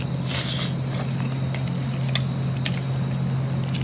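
Hands peeling cooked shrimp: scattered small clicks and squishing of the shells, with a short hiss about half a second in, over a steady low hum.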